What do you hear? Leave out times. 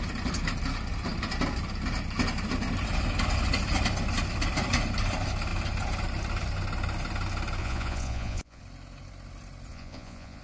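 Sonalika DI 47 RX tractor's three-cylinder diesel engine running steadily while it pulls a trolley over rough ground.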